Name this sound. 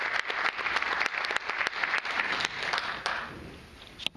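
applause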